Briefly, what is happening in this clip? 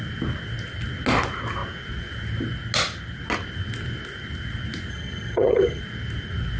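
Metal spoon stirring blended salsa in a glass bowl.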